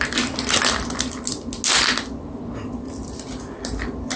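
Crinkling and crackling of thin plastic wrapping being picked and peeled off a small plastic surprise-toy ball, with the sharpest crackle just under two seconds in and quieter rustling after it.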